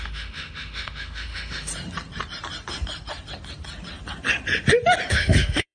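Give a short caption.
People laughing in quick pulsing bursts.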